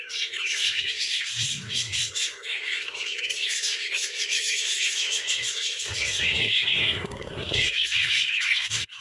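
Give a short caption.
Budgerigars chattering and squawking in a dense, continuous stream of calls.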